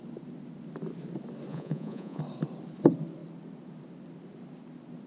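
Handling noises: a few small knocks and clicks as a pike is handled over a rubber-mesh landing net in a kayak, with one louder knock about three seconds in.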